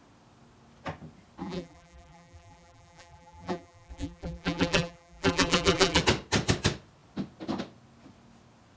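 Hammer tapping a small nail into a wooden window frame. There are a few separate taps at first, then a quick run of about ten light strikes about five and a half seconds in, then two more taps near the end.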